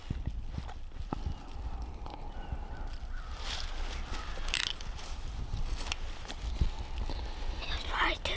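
Dry brush and leaf litter rustling and crackling as the camera is handled among dead branches, with a low rumble of handling or wind on the microphone. A hushed voice comes in near the end.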